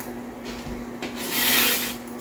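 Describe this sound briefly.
Tarot card decks handled on a wooden tabletop: a few soft taps as cards are set down.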